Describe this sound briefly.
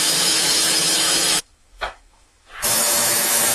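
Sandblaster nozzle blasting abrasive at small brass lighter parts to strip years of dirt.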